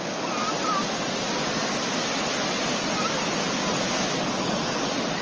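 Shallow surf washing over a sandy beach: a steady rushing hiss that fades in at the start and fades out near the end, with a few faint short chirps about half a second in.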